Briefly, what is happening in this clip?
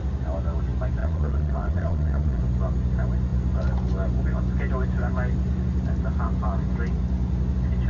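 Cabin drone of a Dash 8 Q300 turboprop airliner in cruise: the Pratt & Whitney PW123 engines and propellers make a steady, loud, low hum of several level tones.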